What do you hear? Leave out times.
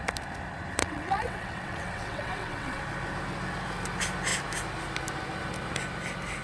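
Steady low hum of a Great Western Railway diesel train standing at the platform with its underfloor engines idling, with scattered light clicks.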